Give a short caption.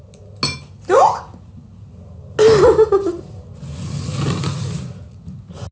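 A metal fork and a glass salt shaker clink against a plate and the tabletop, with short bursts of stifled girlish giggling.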